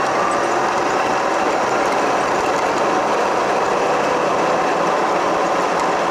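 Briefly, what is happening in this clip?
RC car's motor and gear drivetrain whining steadily with a gritty gear rattle as it drives over dirt.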